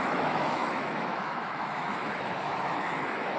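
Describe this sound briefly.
Road traffic.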